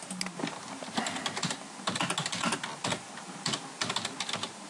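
Computer keyboard typing: irregular key clicks in short quick runs as a few words are typed.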